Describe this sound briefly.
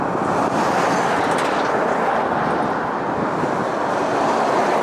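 Road traffic going past.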